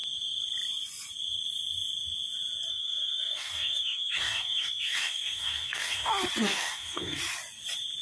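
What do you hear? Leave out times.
Steady high-pitched chorus of night insects.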